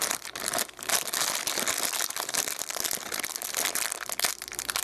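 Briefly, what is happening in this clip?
Thin clear plastic bag crinkling and rustling as hands work a wall charger out of it: a continuous run of small crackles.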